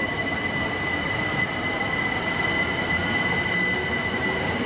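Southeastern class 375 Electrostar electric train running along the platform: a steady, loud rumble of wheels on rail with a continuous high-pitched whine.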